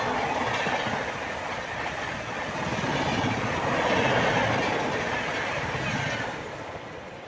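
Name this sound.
train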